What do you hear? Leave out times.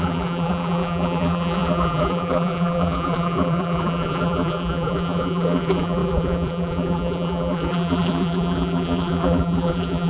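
A GrillGun propane torch blasting flame into a stainless-steel smokeless fire pit to light the wood.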